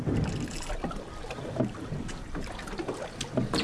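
Wind buffeting the microphone over the low, uneven rumble of a small boat rocking on the water.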